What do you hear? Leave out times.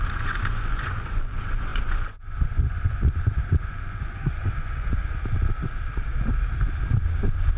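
Open off-road vehicle driving on a dirt track, its engine running steadily under heavy wind buffeting on the microphone.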